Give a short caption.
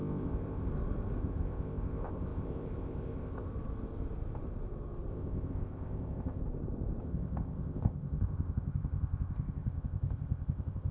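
Suzuki V-Strom 250 motorcycle engine running on the move, its pitch rising and falling with throttle and gear changes.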